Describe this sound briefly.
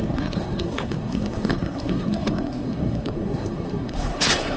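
A hiker's footsteps on a rocky trail: irregular crunches and small clicks.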